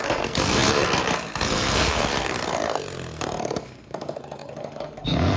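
Hero Splendor motorcycle's single-cylinder engine running and revving. It comes in short cut-together clips, so the sound changes abruptly several times and dips quieter for a moment past the middle before getting loud again near the end.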